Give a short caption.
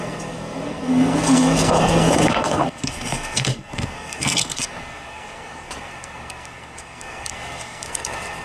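Kyocera Ecosys laser printer: a steady low hum.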